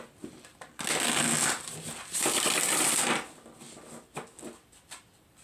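A deck of tarot cards shuffled by hand: two rustling runs of cards about a second and two seconds in, then a few light taps and clicks as the cards are handled.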